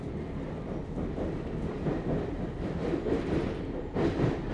London, subway ride on the Hammersmith&City line from Aldgate East to Kings Cross